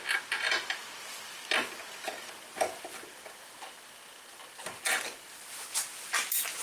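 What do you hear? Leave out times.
Irregular metallic clinks, taps and knocks of hand tools and metal parts being handled in a car's engine bay as the diesel fuel filter bracket is fitted and the battery is set back in its tray. No engine is running.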